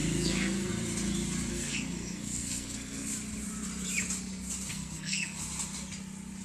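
A vehicle engine's steady hum fading away, with a few short bird chirps over it.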